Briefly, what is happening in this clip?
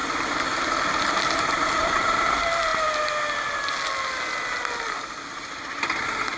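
Racing kart engine at full throttle, its pitch climbing steadily down the straights and dropping each time the driver lifts off for a corner, several times over.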